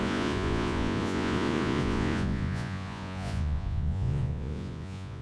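Jeep JKU's 6.4-litre Hemi V8 revving up and holding high revs for about two and a half seconds, then dropping back and wavering at lower revs as it crawls over rocks.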